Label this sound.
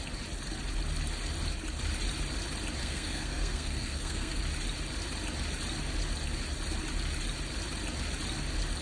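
waterfall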